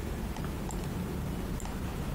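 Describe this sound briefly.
Computer mouse clicking, about a dozen faint, irregular clicks over a low, steady background hum.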